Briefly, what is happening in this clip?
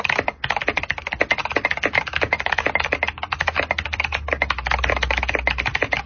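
Fast, continuous typing on an NK65 Entry Edition mechanical keyboard fitted with Zeal Clickiez switches, tape-modded and capped with Leopold OEM-profile keycaps: a dense run of key clicks at about 135 words per minute.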